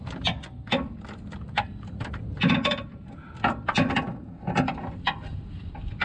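Hand tools clicking and clanking against metal parts under a car in irregular bursts while the old power-steering rack and pinion is unbolted, with louder clanks about two and a half and three and a half seconds in.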